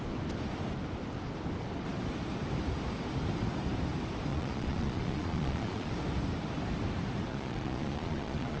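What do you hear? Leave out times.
Steady rush of fast-flowing river water at a dam, an even noise that does not change.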